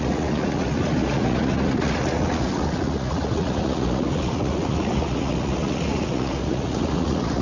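Steady rush and churn of floodwater surging up from an overflowing storm drain in a flooded street, with wind buffeting the microphone.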